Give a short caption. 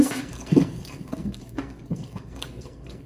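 Close-miked chewing and biting of roast chicken and rice eaten by hand: soft, irregular mouth clicks and smacks.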